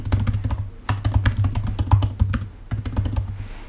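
Typing on a computer keyboard: a quick, uneven run of key clicks as a line of code comment is typed, thinning out near the end.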